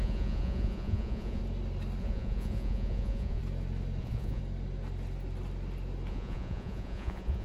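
A diesel engine idling steadily: an even, low drone that does not change.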